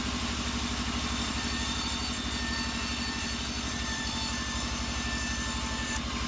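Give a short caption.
Large band sawmill running steadily, its blade resawing boards of albasia (sengon) wood as they are pushed through, over a constant low machine drone.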